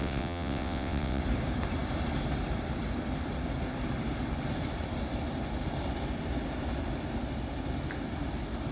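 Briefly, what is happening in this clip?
A long train of empty grain hopper cars rolling along the track: steady wheel-on-rail noise that slowly fades as the last cars move away.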